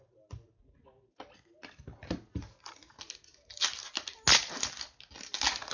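Wrapper of a Panini Prizm trading-card pack being torn open and crinkled by hand, with cards rustling. The rustles come irregularly, loudest about three and a half to four and a half seconds in and again around five and a half seconds in.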